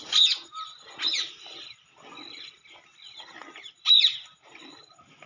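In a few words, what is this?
hand milking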